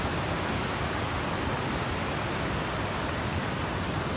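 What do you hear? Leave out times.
A waterfall's water rushing steadily: an even, unbroken noise.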